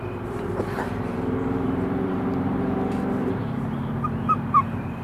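A steady low motor hum for a couple of seconds, then a few short, faint high squeaks near the end: a three-week-old Airedale Terrier puppy starting to whimper.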